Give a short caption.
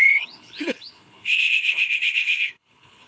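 A person whistling.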